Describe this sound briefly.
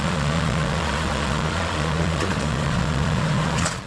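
A passenger ferry's engines running with a steady low drone, heard on board, under a constant wash of wind and water noise.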